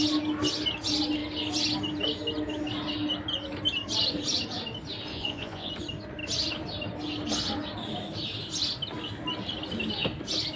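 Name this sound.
chick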